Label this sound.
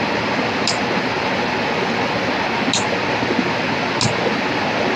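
computer mouse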